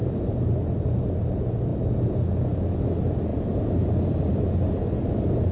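Cabin noise of a Boeing 737-800 taxiing after landing: a steady low rumble with a faint hum, even in level.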